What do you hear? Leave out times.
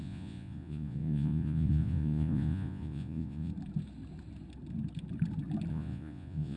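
Underwater sound of scuba regulator breathing.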